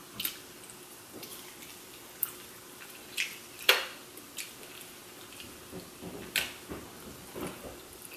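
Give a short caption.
Close-miked eating of extra-crispy fried chicken wings.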